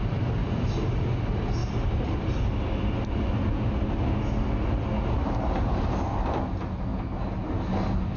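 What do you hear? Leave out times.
Steady low rumble of a Shinkansen Nozomi bullet train running at speed, heard from inside its lavatory.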